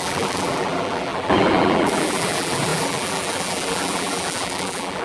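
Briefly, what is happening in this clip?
Robotic arc welder welding stamped steel parts: a continuous crackling, sizzling arc noise that stops and restarts as the robot moves from seam to seam.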